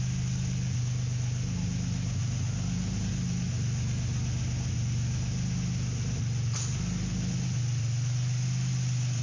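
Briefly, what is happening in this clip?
Turbocharged car engine idling unevenly after a cold start, its low note stepping up and down. A steady high-pitched whine runs over it.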